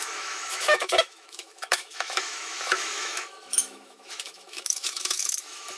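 Tools and plastic parts being handled on a concrete floor: rustling with a few sharp knocks and clatters, then the crinkling of a plastic bag near the end.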